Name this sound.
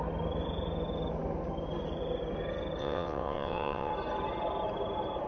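helicopter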